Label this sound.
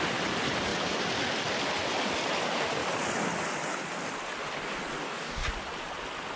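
waves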